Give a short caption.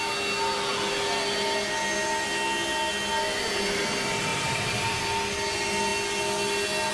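Eerie film score of dense, sustained tone clusters.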